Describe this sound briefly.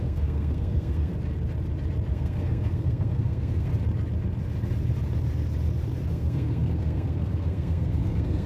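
GE U20 diesel-electric locomotive running steadily as it rolls along the track: a loud, even, low-pitched drone with no let-up.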